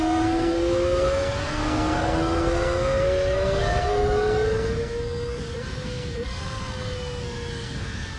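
Kawasaki ZX-25R's 250cc inline-four engine held at high revs, a high-pitched engine note that drifts slowly up and down in pitch and gets somewhat quieter a little past halfway.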